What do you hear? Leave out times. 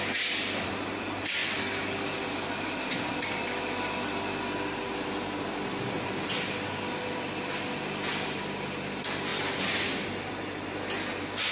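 Galvanized steel angle bars for transmission towers clanking as they are handled and set down: about a dozen sharp, irregular metallic knocks over a steady low machine hum.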